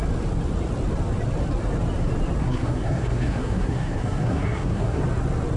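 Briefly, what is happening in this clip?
Steady low rumble of wind buffeting the microphone, with a few faint high chirps.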